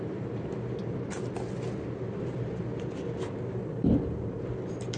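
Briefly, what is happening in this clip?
Plastic paint bottles handled and set down on a tabletop.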